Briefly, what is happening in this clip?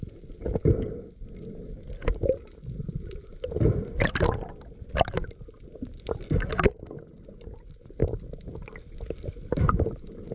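Muffled underwater sound heard through a camera housing while swimming over a reef: water sloshing and gurgling.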